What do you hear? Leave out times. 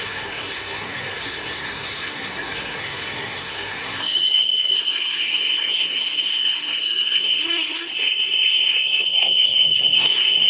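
Metal lathe turning a steel truck wheel rim, running with a steady mechanical noise.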